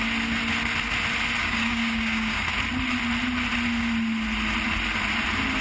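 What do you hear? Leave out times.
Car engine heard from inside the cabin while driving at speed, its pitch rising and falling with throttle and speed.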